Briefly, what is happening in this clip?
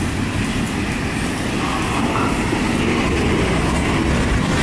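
Ocean surf breaking on the shore, a steady rush of noise, with wind rumbling on the microphone.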